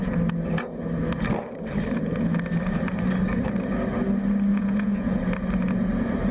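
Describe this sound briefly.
Renault 5 GT Turbo's turbocharged four-cylinder engine working hard, heard from inside the rally car's cabin. The engine note climbs and drops back again and again.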